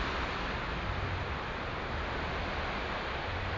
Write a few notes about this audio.
Walking through the alley, Fireworks and firecrackers, Temple fair